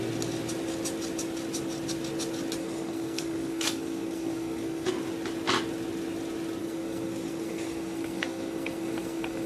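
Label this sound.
scissors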